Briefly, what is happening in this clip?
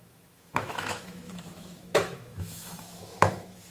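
Handling noise as multimeter test probes are pressed onto the leads of a small electrolytic capacitor: scattered clicks and taps.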